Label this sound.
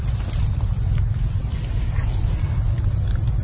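monkey rustling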